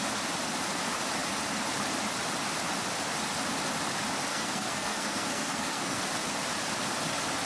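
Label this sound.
water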